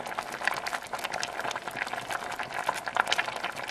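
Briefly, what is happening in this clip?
Pot of bean soup bubbling at the boil on an electric stove burner.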